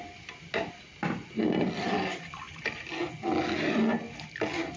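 Soaked rice being crumbled by hand and dropped into a large aluminium pot of hot milk: irregular splashing and rubbing, with a few sharp clicks.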